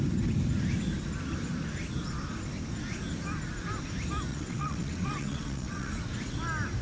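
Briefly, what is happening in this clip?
Red Shiba Inu puppies about four weeks old squeaking and whimpering in short, high calls while they nurse and jostle at their mother's teats.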